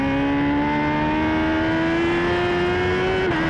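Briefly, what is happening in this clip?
Sport motorcycle's engine at high revs on a race track, heard close up from the tail with wind rush.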